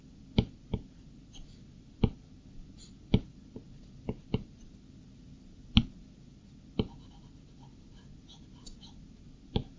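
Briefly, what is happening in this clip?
A stylus tip tapping and stroking on the glass screen of a 12.9-inch iPad Pro while drawing.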